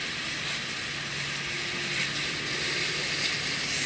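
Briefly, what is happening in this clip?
Steady hiss of choppy canal water and wind, under a faint low hum of motorboat engines passing through the canal.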